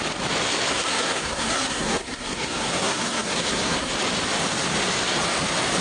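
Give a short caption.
Hurricane Laura's wind and driving rain, a loud rushing noise that swells and dips with the gusts and buffets the microphone.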